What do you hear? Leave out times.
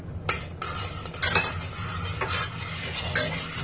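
A steel spoon stirs thick, simmering moong dal and vegetable khichdi in a steel pressure cooker pot. It makes a wet, sloshing stir.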